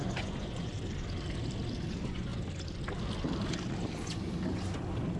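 Wind buffeting the microphone: a steady, loud low rumble, with a few faint clicks from handling the float rig.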